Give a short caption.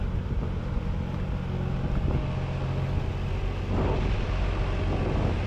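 Massey Ferguson 4WD tractor's diesel engine running steadily under load as its rear rotary tiller churns through wet paddy mud.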